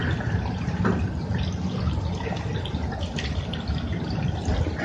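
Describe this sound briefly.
Water running and splashing, with scattered drips and small sharp splashes over a steady wash.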